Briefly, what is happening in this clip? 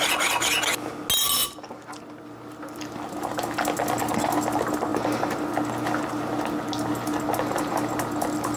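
A small spatula stirring and scraping a thick whipped mixture around a ceramic bowl, in repeated strokes.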